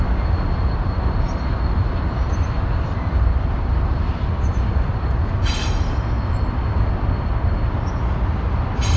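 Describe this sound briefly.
Container freight train rolling past: a steady rumble of wheels on rail.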